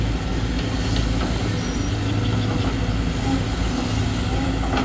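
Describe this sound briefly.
Volvo EC210D crawler excavator's diesel engine running steadily under hydraulic load as it digs dirt.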